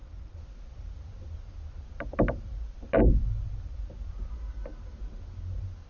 Contact microphones on "moaning" tree
Anykščių rajono savivaldybė, Utenos apskritis, Lietuva, 1 November, 14:50